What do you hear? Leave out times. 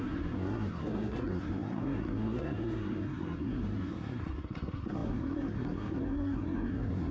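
Motorcycle engines revving up and down without a break, their pitch rising and falling over and over, with more than one engine sounding at once at times.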